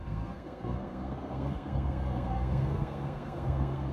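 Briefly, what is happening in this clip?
Kubota M9540 tractor's four-cylinder diesel engine running under working load.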